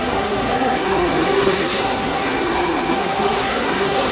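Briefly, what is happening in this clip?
Nakamura-Tome SC-300II CNC lathe taking a heavy outside-diameter turning cut, 9 mm deep.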